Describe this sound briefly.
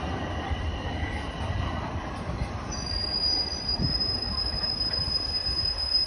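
TTC Toronto Rocket subway train rumbling along the station platform.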